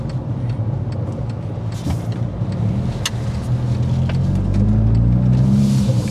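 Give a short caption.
Volkswagen Golf's engine and road noise heard from inside the cabin while driving.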